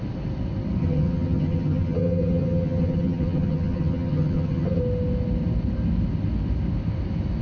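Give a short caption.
Airbus A321 cabin noise on the ground.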